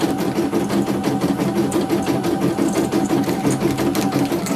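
CNY E900 computerized embroidery machine stitching a design in its hoop: a fast, even run of needle strokes over a steady motor hum, with one sharp click near the end.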